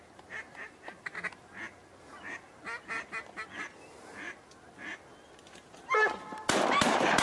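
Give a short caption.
Repeated runs of loud mallard-style quacks, several quick notes at a time.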